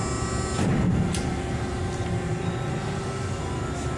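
LVD 240-ton hydraulic press brake running, its hydraulic power unit giving a steady hum with several constant tones. A short clunk and then a sharp click come about a second in.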